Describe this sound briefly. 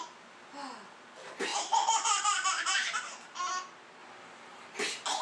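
A baby laughing hard in rapid, pulsing peals, in three long bursts with short giggles between them.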